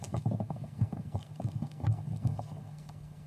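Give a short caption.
Footsteps through dry scrub.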